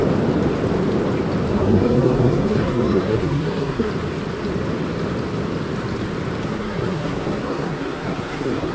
Via della Stella Cinese, Alcamo TP, Italia - Storm